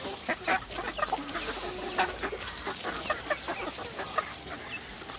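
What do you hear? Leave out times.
A flock of hens clucking, with many short calls coming in quick runs.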